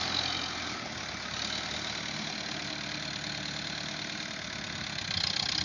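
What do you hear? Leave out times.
Massey Ferguson 178's four-cylinder diesel engine running steadily as the tractor is driven about, its sound swelling louder a few times.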